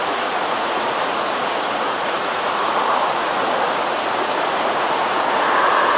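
Blackboxx yellow smoke flare burning with a steady hiss, swelling slightly near the end.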